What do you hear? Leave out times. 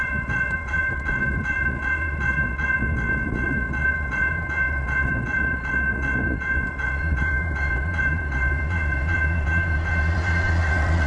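Railroad crossing bell ringing in a quick, even rhythm while a slow Canadian Pacific intermodal train rolls over the crossing with a low, uneven rumble of wheels and cars.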